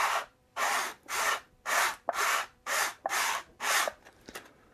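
Hand sanding solid maple with a small block wrapped in 120-grit sandpaper: about eight short scratchy back-and-forth strokes, stopping about four seconds in. It is cleaning old glue residue off the face of a failed glue joint before regluing.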